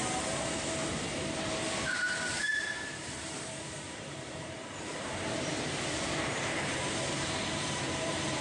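CNC vertical machining center milling metal under flood coolant: a steady mechanical running sound with spray noise and a few steady tones. Two short, high squeals come about two seconds in, and the sound eases off briefly just after them.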